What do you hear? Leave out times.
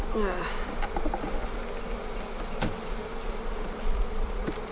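Honeybee colony buzzing around an opened hive, a steady hum of many bees, with the colony getting feistier and louder as it is disturbed by the inspection. A few sharp knocks stand out over the hum.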